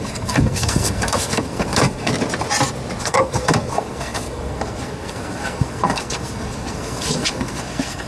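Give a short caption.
Plastic door-sill trim on a BMW 7 Series being pried loose with a plastic trim removal tool: irregular sharp clicks and knocks as the clips pop and the panel is handled.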